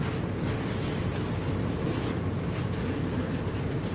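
Bible pages being turned by a seated congregation: a continuous papery rustle of many thin pages, with small irregular flicks throughout.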